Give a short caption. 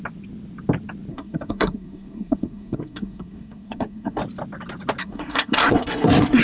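Scrapes, knocks and thuds as a medicine cabinet is lifted, shifted and held against a bathroom wall.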